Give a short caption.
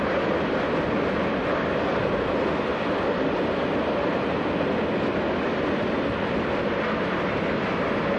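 Coke-laden Eas open freight wagons rolling past, a loud, steady rumble of steel wheels on rail with no distinct wheel clicks.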